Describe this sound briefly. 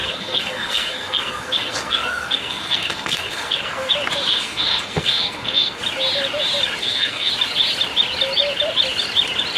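Birds calling in the bush.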